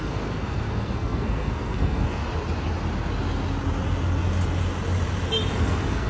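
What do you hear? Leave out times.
Steady road traffic noise from cars and other motor vehicles passing close by on a multi-lane road.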